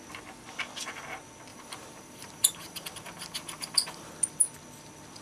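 Gloved hands handling the eyepiece parts of vintage binoculars: light scratchy rubbing, with a few sharp little clicks of the parts touching, the loudest from about the middle on.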